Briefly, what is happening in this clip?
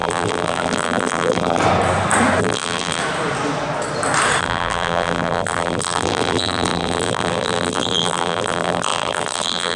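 Table tennis rallies: the ball clicks off the paddles and the table in quick, irregular series, with a few short high squeaks between the strokes.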